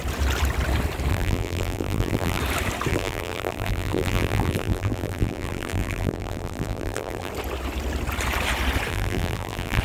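Wind buffeting the microphone with an uneven low rumble, over a steady outdoor wash of river ambience.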